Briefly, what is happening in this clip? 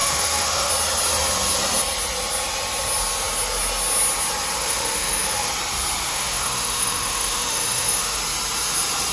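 Dyson V10 cordless vacuum's motor running with a steady high whine while the vacuum works through a brush tool.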